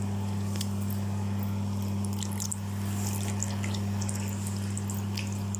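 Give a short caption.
Bathroom extractor fan humming steadily, with water running and trickling, and small scattered drips and clicks.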